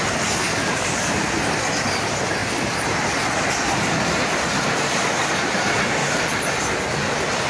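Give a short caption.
Passenger express train running through the station at speed.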